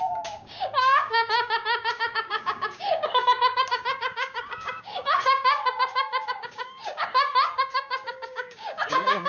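A shrill, high-pitched cackling laugh, the kuntilanak ghost's 'hihihi', in about six long bouts of rapid repeated pulses with short breaks between them.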